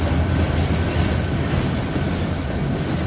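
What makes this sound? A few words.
freight train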